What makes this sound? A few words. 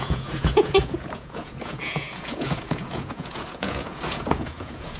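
cardboard box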